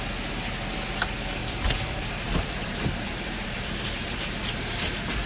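A few soft knocks and clicks as a water-fed pole and its hose are handled and connected, over a steady low background hiss.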